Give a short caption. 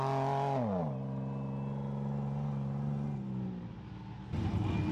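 Off-road race truck engine running hard around a dirt course, the revs climbing and falling as it accelerates and backs off.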